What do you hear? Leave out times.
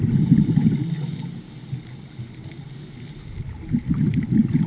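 Scuba diver's regulator exhaling, heard underwater.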